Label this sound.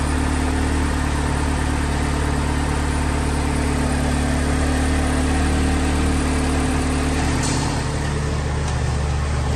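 car engine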